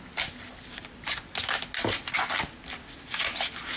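Tarot cards being handled and shuffled: a scattered run of soft, irregular flicks and snaps of card stock.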